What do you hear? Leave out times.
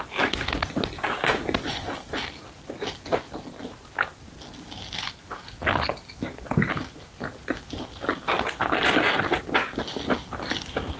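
A person chewing pizza crust close to a lapel microphone: irregular crunches and soft mouth clicks, with a few louder bites.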